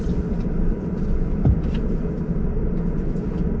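Road and tyre rumble inside the cabin of a moving Lucid Air electric sedan, with a short thump at the start and another about one and a half seconds in.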